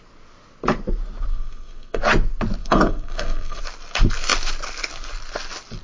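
Packaging being torn open and crinkled while a sealed 2012-13 Upper Deck The Cup hockey card box is unwrapped: irregular rustling and crackling that starts about a second in, with a few sharp snaps.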